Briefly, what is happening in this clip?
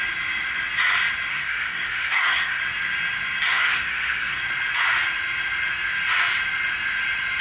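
Model steam locomotive sound decoder playing recorded exhaust beats of the preserved Southern Railway 'Lord Nelson' 4-6-0 through the model's small 28 mm speaker.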